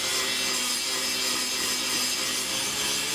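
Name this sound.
angle grinder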